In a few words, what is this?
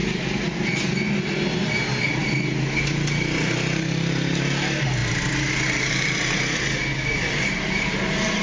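vehicle engine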